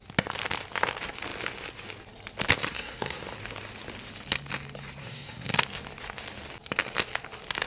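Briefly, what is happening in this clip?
Reformed gym chalk blocks crushed and crumbled by hand into loose powder: continuous dry crunching and crackling.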